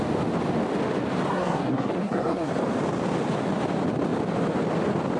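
Steady, loud wind noise buffeting the microphone of a camera riding on a motorcycle at road speed.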